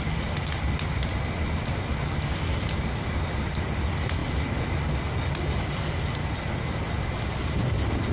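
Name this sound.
campfire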